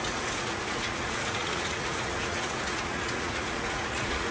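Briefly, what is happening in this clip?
Wooden spring pole lathe spinning a workpiece back and forth on its rope drive while a 120-grit random orbital sander disc is held by hand against the wood: a steady mechanical scraping and rubbing noise, with a faint steady hum underneath.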